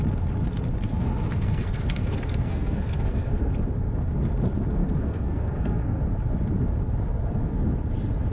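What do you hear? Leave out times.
Wind buffeting the microphone of a camera on a moving bicycle: a steady rush, with the rolling noise of the bike's tyres underneath.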